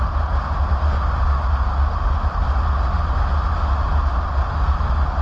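Steady road and engine noise of a car driving, heard from inside the cabin: a constant low rumble under an even rushing noise.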